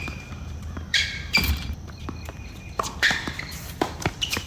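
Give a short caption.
Doubles tennis play on a hard court.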